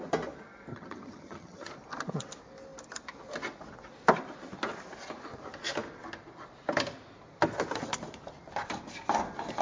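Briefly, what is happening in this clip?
Irregular clicks, knocks and rubbing as the seat and bodywork of a Countax ride-on mower are handled and the seat is tipped up over the battery; the engine is not running.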